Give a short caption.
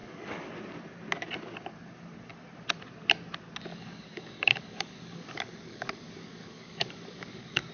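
Handling noise as someone reaches for and fumbles with a charger: scattered light clicks, taps and rustles.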